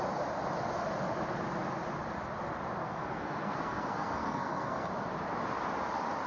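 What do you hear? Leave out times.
Twin-engine jet airliner climbing out overhead just after takeoff, its engines loud throughout.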